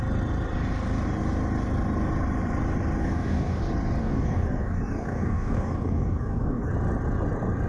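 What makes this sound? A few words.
boat engine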